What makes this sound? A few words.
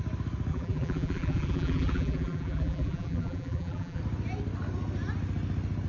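engine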